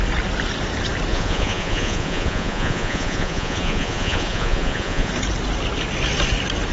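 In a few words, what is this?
kayak paddle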